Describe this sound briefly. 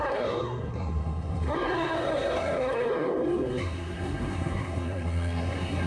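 NJ Transit commuter train's multi-chime air horn sounding several long blasts over a low diesel drone.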